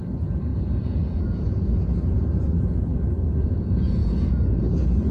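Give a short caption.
Freight train of covered hopper cars rolling past: a steady low rumble of steel wheels on rail, with a few faint clicks.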